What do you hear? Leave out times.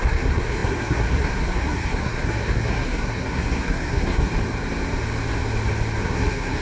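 Jet boat's three Cummins marine diesels driving Hamilton water jets, running steadily under way, with rushing water and wind buffeting the microphone.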